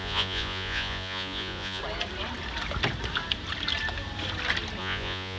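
Water splashing and trickling as a wire fox terrier paws and noses at a ball in a shallow plastic kiddie pool, in a string of short, sharp splashes, with voices in the background.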